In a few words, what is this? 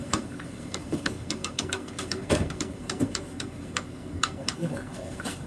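tapping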